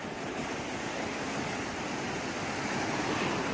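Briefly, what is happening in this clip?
Sea surf breaking and washing over shore rocks, with wind on the microphone.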